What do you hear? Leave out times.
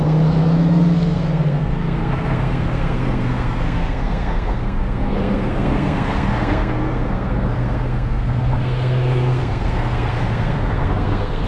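Dodge Charger Hemi V8 engines on the highway, their note rising and falling several times as they rev up and ease off, over steady road noise.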